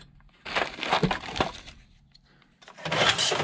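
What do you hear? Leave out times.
Rummaging through small parts in a steel parts-drawer cabinet.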